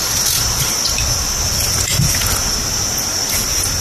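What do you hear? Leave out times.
Whittling knife, a modified boning knife, slicing chips from an eastern white pine carving: quiet, irregular short cutting strokes with a few sharp clicks, over a faint steady high-pitched hiss.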